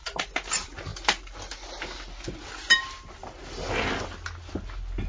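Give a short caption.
Footsteps and handling noise in a cluttered room: a run of small clicks, knocks and rustles.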